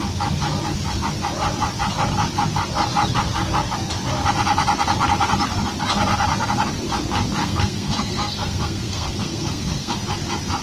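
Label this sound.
pencil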